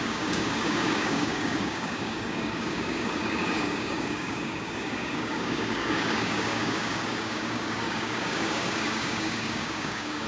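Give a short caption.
R160A New York City subway train pulling out of the station and running past. Its wheels and motors make a continuous rumble, with faint steady high tones over it.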